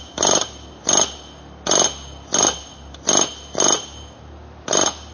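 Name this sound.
rivet gun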